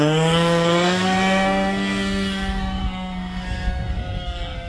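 Radio-controlled model airplane's engine running at high throttle in flight. Its buzzing note rises in pitch over the first second, then holds steady and slowly fades as the plane moves away.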